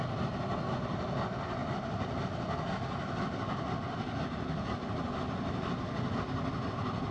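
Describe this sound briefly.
Geared Shay steam locomotive No. 5 working as it pulls a passenger train away, a dense steady noise of exhaust and running gear.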